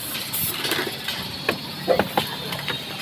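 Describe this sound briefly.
Compressed-air hiss from a paint spray gun.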